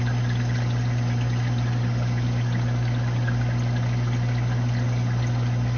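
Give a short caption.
Saltwater aquarium's circulating water trickling and pouring steadily in the sump and refugium, over a steady low hum.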